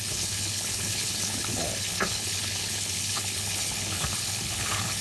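Spatula stirring and scraping thick cheese grits in a metal saucepan over a steady high hiss, with one sharp tap against the pot about two seconds in.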